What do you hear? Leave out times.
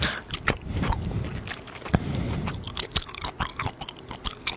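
Close-miked gum chewing and wet mouth sounds: a dense, irregular run of smacks and clicks, made right against the microphone.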